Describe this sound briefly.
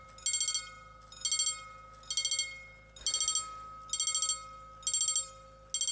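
Old EFACEC mechanical level-crossing bell ringing.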